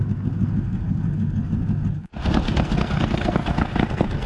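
Small boat outboard motor running steadily. After an abrupt cut it is heard close up at the stern, louder and rougher, with its propeller churning and splashing water in the shallows.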